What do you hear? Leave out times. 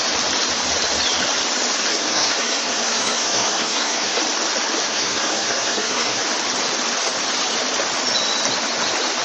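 Steady, even hiss of background noise with a few faint light clicks.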